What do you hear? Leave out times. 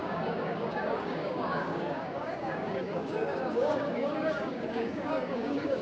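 A crowd of people talking over one another in a large hall: a steady din of overlapping voices with no single speaker standing out.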